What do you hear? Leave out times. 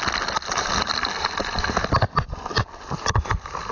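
Loud rushing and splashing of a ship's deck hose jet spraying water over people and straight onto the camera, with many small crackling hits of water drops on the microphone.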